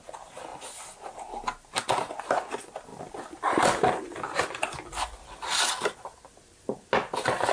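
A small cardboard box being handled and opened, its inner tray sliding out of the sleeve: irregular scraping and rubbing of cardboard with light knocks and taps.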